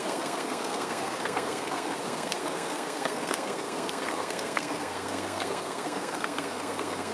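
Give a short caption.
Steady rain falling, with many small drop ticks.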